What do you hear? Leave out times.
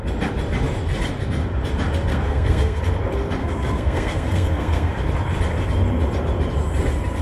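Low-floor electric tram on city track running past close by: a low rumble with a run of clicks and clacks from the wheels on the rails.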